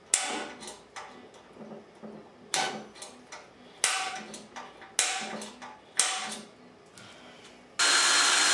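A run of sharp metallic knocks on the steel frame tray of a motorcycle, five of them loud, each ringing briefly, with lighter taps between them. About eight seconds in, a power tool starts and runs loudly and steadily.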